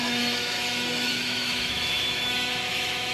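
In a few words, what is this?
hydraulic baler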